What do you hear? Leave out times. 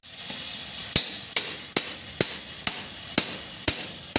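Water spraying in a hissing jet from a leak in a buried galvanized iron pipe.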